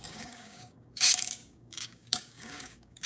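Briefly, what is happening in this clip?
Plastic Rumbler Lightning McQueen Happy Meal toy car rattling and clattering on a hard countertop as it is pushed back and let go, its wheel mechanism making it hop.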